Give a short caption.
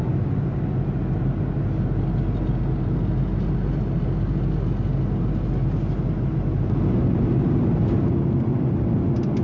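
Steady cabin noise of an Airbus A330-300 airliner in flight: engine and airflow noise heard from inside the cabin.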